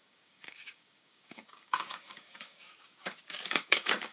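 Handling noise from purchased items and their packaging: irregular rustling and crinkling with sharp clicks. It starts about two seconds in and is busiest near the end.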